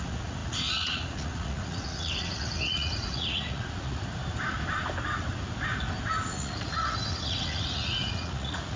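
Several wild birds calling: a mix of short high chirps and trills and some lower calls, over a steady low outdoor background noise.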